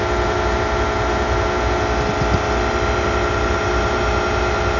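Steady low hum with faint hiss and a few constant tones: room tone, broken once by a small tick about two seconds in.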